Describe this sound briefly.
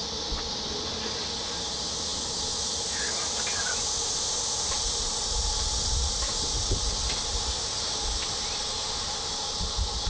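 A steady, high-pitched chorus of crickets and other insects.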